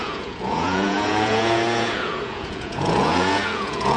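Leaf blower being revved up twice, its pitch rising, holding, then falling away each time.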